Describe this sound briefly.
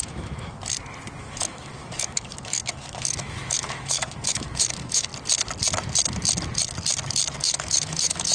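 Ratchet clicking on a long extension as a spark plug is backed out of the Corolla XRS's 2ZZ-GE engine.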